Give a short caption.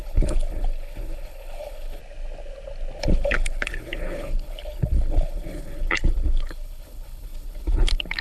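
Underwater sound: a fishing boat's engine as a muffled, steady hum carried through the water, with gurgling and scattered knocks.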